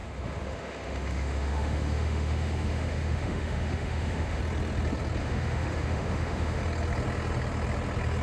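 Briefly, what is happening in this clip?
Tractor engine running steadily as the tractor drives with a silage feed-out wagon in tow.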